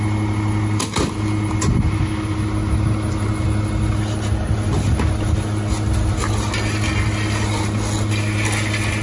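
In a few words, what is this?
garbage truck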